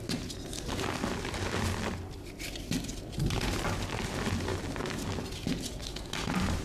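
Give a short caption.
Hands crumbling, squeezing and rubbing dyed gym chalk blocks and powder: dry crunching and crackling, with occasional sharp snaps as chunks break apart.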